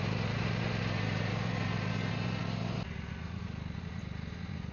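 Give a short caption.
Husqvarna TC238T garden tractor engine started with the key.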